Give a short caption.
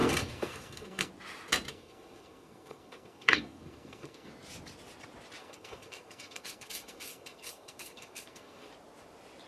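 Old Collins axe being handled and laid down on a wooden workbench: irregular knocks and clunks of the steel head and wooden handle against the bench.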